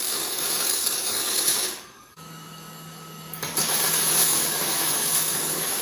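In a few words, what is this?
power tool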